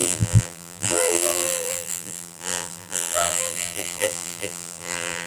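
A man laughing: breathy, wheezing laughter in several short bouts.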